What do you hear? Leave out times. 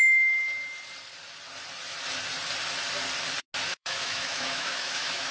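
Chicken rolls sizzling as they fry in a pan.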